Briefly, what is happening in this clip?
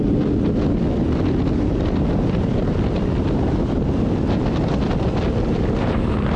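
Steady wind rush buffeting the microphone of a motorcycle riding at road speed.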